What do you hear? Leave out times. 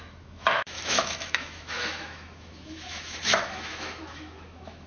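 Kitchen knife slicing garlic cloves on a wooden cutting board.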